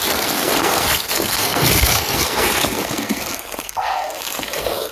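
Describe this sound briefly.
Cardboard box and packing material being handled and pulled open by hand: a continuous, irregular rustling and scraping.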